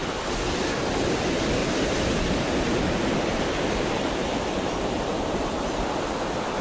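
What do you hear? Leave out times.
Atlantic Ocean surf breaking and washing up a sandy beach.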